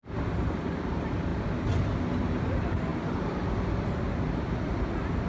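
Steady outdoor background noise with a low rumble, typical of distant road traffic, after a brief dropout to silence just after the start.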